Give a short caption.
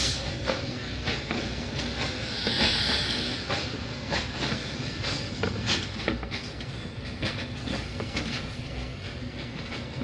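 Passenger train running over the track as it enters a station, wheels clattering over rail joints and points.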